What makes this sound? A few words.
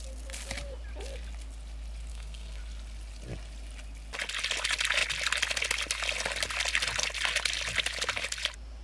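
rooster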